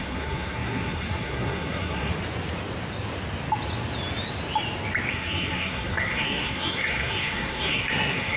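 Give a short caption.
Birds calling over a steady background wash.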